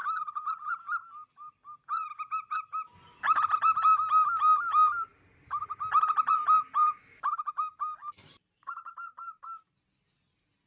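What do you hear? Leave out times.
Zebra dove cooing.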